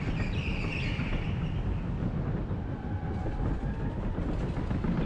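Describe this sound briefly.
Electric go-kart driven hard on an indoor tarmac track: a constant low rumble of tyres and chassis.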